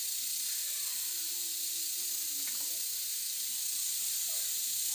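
Steady hiss throughout, with a single light click of a spoon against a steel tin about two and a half seconds in as gram flour is spooned over the fish.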